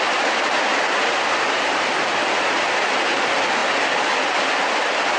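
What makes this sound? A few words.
noise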